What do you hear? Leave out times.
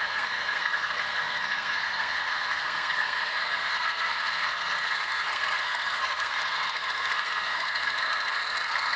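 HO scale Atlas ALCO RS-1 model locomotive running.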